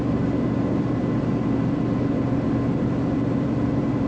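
Steady low hum of a ventilation fan, with a few faint steady tones above it and no change in level.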